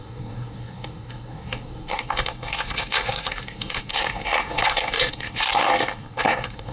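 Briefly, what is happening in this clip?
Plastic wrapper of a Match Attax trading-card packet being torn open and crinkled by hand.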